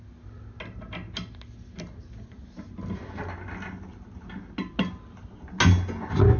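Click-type torque wrench being handled on a dead-weight calibration fixture: a few light metallic clicks and clinks as it is fitted onto the socket, then a louder cluster of clunks and rattles near the end as it is pulled under load, with a sharp click as the wrench releases at its 102.5 inch-pound setting.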